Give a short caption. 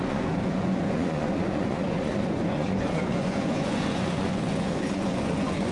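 Steady running noise inside the cabin of a moving ZiU-682G trolleybus: an even, loud rumble of the vehicle on the road.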